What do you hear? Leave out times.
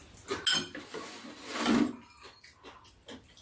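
Metal chopsticks and a spoon clinking and scraping against bowls on a metal serving tray in scattered light taps.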